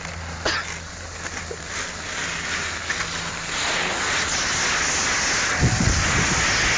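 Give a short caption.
Cross-country skis hissing as they slide over snow, with wind buffeting the phone's microphone.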